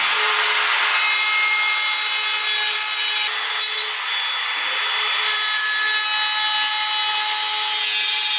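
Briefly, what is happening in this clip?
A series of light knocks and scrapes of wood being handled.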